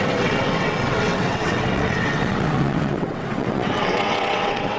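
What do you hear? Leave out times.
Traffic and engine noise heard from inside a moving taxi: steady engine and road sound.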